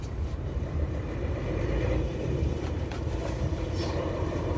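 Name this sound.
vehicle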